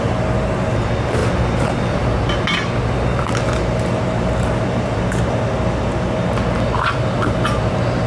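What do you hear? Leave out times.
A steady mechanical hum, with scattered light clicks and knocks of kitchen utensils and dishes being handled during vegetable prep, about eight in all.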